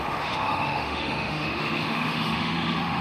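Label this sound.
vehicle engine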